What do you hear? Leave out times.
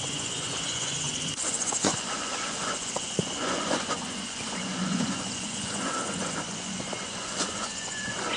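Insects in summer grassland keeping up a steady high buzz.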